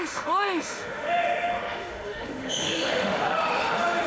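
A handball bounced on a sports-hall floor, mixed with the squeak of players' shoes and shouted calls, all echoing in the hall.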